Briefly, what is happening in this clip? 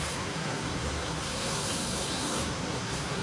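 Jet airliner engines running.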